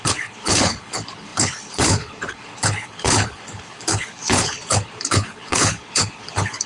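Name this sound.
punching bag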